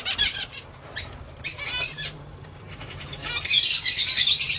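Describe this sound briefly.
Zebra finches calling in dense, high, raspy chatter and fluttering their wings, in bursts with short lulls.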